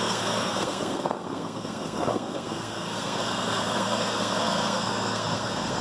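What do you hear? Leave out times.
Gleaner C2 combine running in a soybean field, its engine and machinery giving a steady drone.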